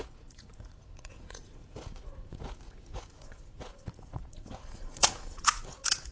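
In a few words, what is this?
eating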